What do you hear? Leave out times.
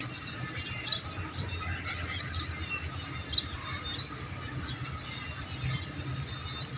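Small birds chirping in short, scattered calls over a steady high insect drone, with a low rumble underneath.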